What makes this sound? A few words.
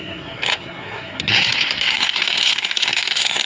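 jackhammer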